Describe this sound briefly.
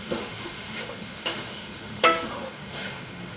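Wooden spatula stirring and tossing cabbage and carrots in a metal wok, scraping and knocking against the pan several times.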